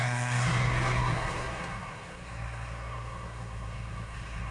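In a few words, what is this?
harvester engine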